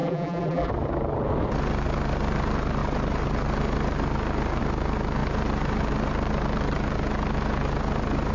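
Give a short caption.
Helicopter running close by in a hover, its rotor and turbine a steady drone with a high turbine whine on top.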